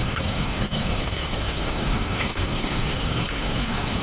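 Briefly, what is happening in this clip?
A steady high-pitched insect chorus of the forest, trilling without pause.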